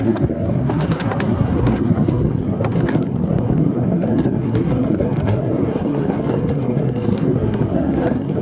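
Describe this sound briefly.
Alpine coaster sled running down its metal rail tube, the wheels giving a steady low rumble with scattered clicks and rattles.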